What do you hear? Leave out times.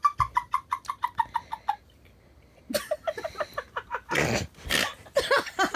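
A woman laughing helplessly.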